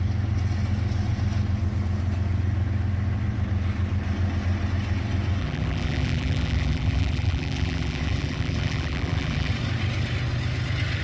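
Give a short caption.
Union Pacific diesel-electric freight locomotives pulling a train away and past close by, their engines running under load with a loud, steady low rumble.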